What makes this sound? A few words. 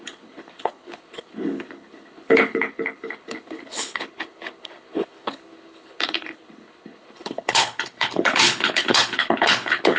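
plastic bottle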